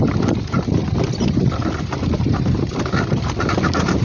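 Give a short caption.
A donkey's hooves clip-clopping quickly on a dirt track as it pulls a wooden cart at speed, with the cart's harness and frame rattling along under it.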